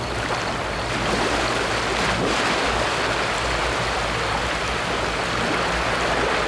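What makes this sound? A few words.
ocean waves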